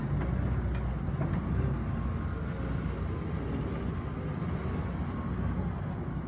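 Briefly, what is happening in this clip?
Cat 312E hydraulic excavator running on its diesel engine as the boom and arm work and the machine moves on its tracks.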